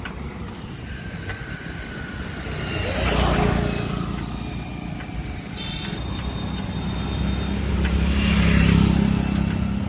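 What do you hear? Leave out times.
Road traffic.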